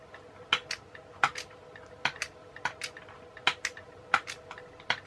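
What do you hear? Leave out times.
Toy RC car steering unit being worked: its small motor turns the peg on its shaft against the peg on the steering link rod, snapping the steering to one side and back.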